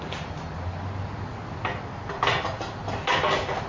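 A few short knocks and rustles of objects being handled on a workbench, the loudest about three and a quarter seconds in, over a low steady hum.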